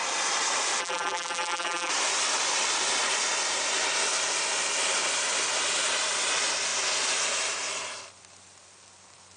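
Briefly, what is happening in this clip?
A block of about a thousand upright matches igniting in a chain reaction: a loud, steady hiss of match heads flaring.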